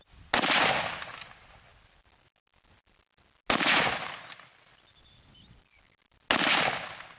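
Three rifle shots about three seconds apart, each sharp crack dying away over about a second.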